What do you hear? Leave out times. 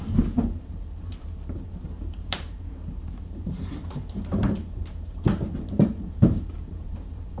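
Maine Coon kittens moving about and playing, making scattered taps, knocks and scuffs.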